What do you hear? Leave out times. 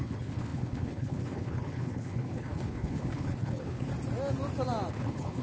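A steady low rumble runs throughout.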